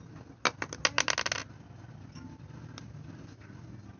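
A lipstick tube and its cap handled, making a quick clatter of small hard clicks and rattles about a second in, lasting under a second.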